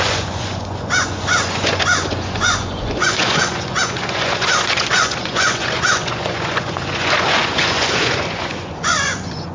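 A bird calling outdoors: a run of about a dozen short, evenly spaced calls, a little over two a second, through the first half or so.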